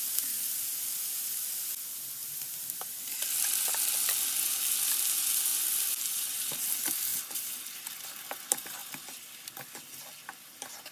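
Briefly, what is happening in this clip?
Chopped chilies and garlic sizzling in a nonstick frying pan, stirred with a wooden spatula.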